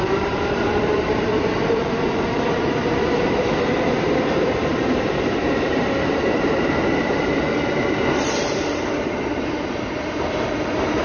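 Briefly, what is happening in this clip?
New York City subway train running through the station, its traction motors whining in a stack of tones that rise steadily in pitch as it picks up speed, over the rumble of wheels on the rails.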